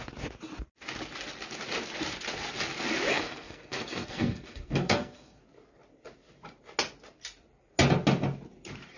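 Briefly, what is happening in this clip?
Handling noises of installation work: rustling and scraping.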